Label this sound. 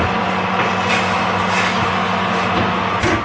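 oven door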